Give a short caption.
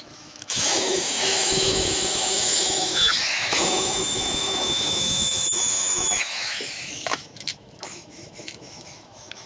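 Cordless drill driving screws into a wooden board.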